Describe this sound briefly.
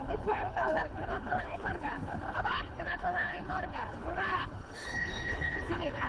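Voices talking and exclaiming over the steady rush of a shallow rocky stream.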